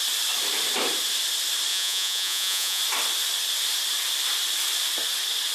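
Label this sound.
background hiss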